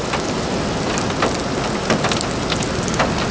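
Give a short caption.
Storm ambience.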